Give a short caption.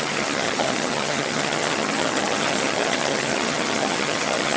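Steady rainfall: an even, unbroken hiss of rain falling on surfaces.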